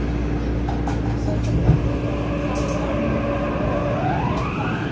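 Interior sound of a Yokohama Blue Line 3000S subway car with Mitsubishi IGBT-VVVF traction inverters: a steady hum with a thump about two seconds in, then near the end the inverter's whine rising in pitch as the train starts to move off.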